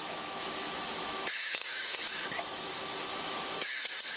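Stahlwerk MIG 175 ST IGBT welder arc crackling in two short bursts of about a second each, about one and a half seconds in and again near the end, as it welds a thin steel patch panel. Between the bursts, strong wind rushes on the microphone.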